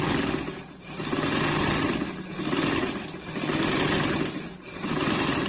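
Singer 127 vibrating-shuttle sewing machine stitching through a paper towel, its rapid needle strokes swelling and easing in about five surges. This is a test sew after reassembly, checking that the thread picks up the bobbin and that the tension is balanced.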